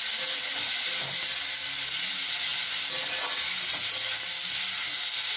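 Chopped tomatoes and onions frying in hot oil in a metal kadai, sizzling steadily while a metal spatula stirs them and scrapes against the pan.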